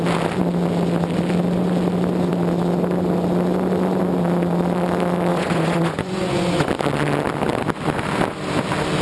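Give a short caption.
DJI Phantom quadcopter's electric motors and propellers droning, heard up close through the camera mounted on the drone in flight. The hum holds steady and shifts up and down in pitch as the throttle changes.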